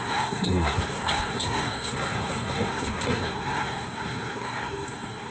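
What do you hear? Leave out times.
Spinning reel being cranked to wind in line with a hooked fish.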